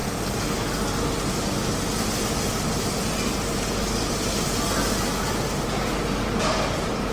berlin, hermannplatz: warenhaus, imbiss - the city, the country & me: snack bar at karstadt department store
the city, the country & me: june 3, 2008
Berlin, Germany, 15 June 2008